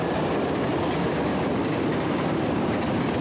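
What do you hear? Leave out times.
Mixed freight train rolling across a steel truss bridge.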